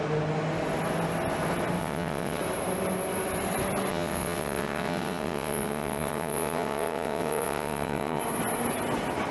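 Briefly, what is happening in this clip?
Milan class 1500 Peter Witt tram running on street track.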